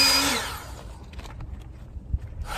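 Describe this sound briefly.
Handheld electric air pump inflating an air mattress.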